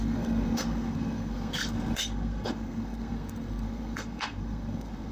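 Metal serving spoon stirring rice in a pot, clinking and knocking irregularly against the pot's side, over a steady low hum.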